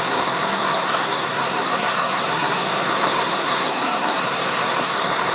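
Steady drone of a diesel HST (InterCity 125) power car engine running at a distance, an even hum with no change in level.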